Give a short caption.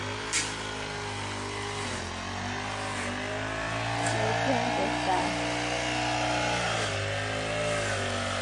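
Petrol backpack brush cutter running at high speed while cutting grass, its engine note dipping briefly a couple of times as the throttle eases. A few sharp clicks sound over it.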